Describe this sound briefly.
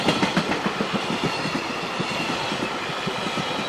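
Electric-hauled container freight train passing close by.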